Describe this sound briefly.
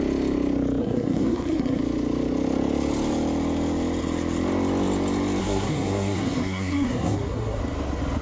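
Suzuki LT-Z 400 quad's single-cylinder four-stroke engine under way on a dirt track. Its pitch climbs and falls several times as the rider accelerates and eases off.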